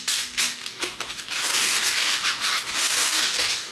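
Parchment paper rustling and crinkling as sheets are smoothed flat and slid over a granite countertop by hand: a run of dry scraping rustles, loudest in the middle.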